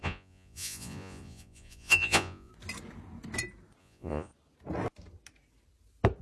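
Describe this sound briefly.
Kitchen cleaning and tidying clatter: a long run of thunks, knocks and scrapes as kitchen items are handled, wiped and put away.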